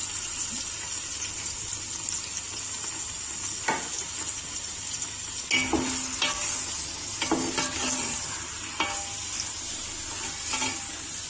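Sliced onions sizzling steadily in hot oil in a pressure cooker, just after going in. A black slotted spatula stirs them and knocks against the pot about eight times from about three and a half seconds in, some knocks ringing briefly.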